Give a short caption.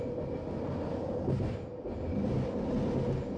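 Vancouver SkyTrain ACTS Mk1 linear-induction-motor train running at speed, heard from inside the lead car: a continuous wheel-and-rail rumble with a steady hum over it.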